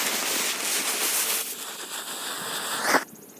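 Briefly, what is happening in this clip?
A few faint clicks.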